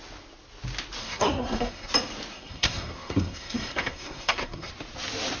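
Rummaging in a wooden wardrobe and among cardboard boxes: irregular knocks, scrapes and rustling of cardboard, cloth and paper, starting about half a second in.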